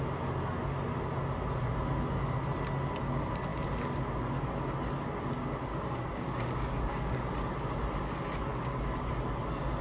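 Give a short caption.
Passenger train running along the line, heard from inside the car: a steady low rumble of wheels on rail with a faint steady whine.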